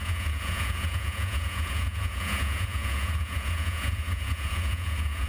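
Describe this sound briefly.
Motorcycle riding at steady speed: a loud, unbroken rush of wind on the bike-mounted microphone with the engine running underneath, deep rumble and no changes in pace.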